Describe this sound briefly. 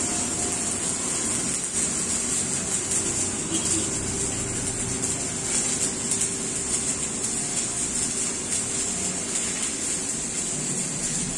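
Stick (SMAW) welding arc burning on a round steel pipe joint, sizzling without a break, with a steady hum underneath.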